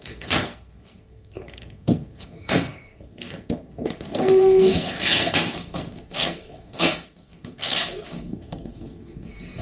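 Hands rubbing and pressing on an inflated latex balloon while a paper ear with an adhesive pad is stuck on: a string of short, sharp scratchy crinkles and rubs, five or so louder than the rest.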